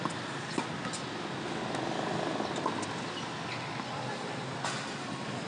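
Tennis rally: sharp pops of a racket striking the ball about half a second in and again about two seconds later, with fainter pops of ball hits and bounces between. A steady background hum runs underneath.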